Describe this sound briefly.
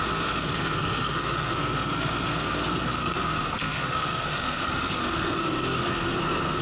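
Inside a moving bus: steady engine and road noise with a low hum that swells and fades, and occasional small clicks and rattles from the fittings.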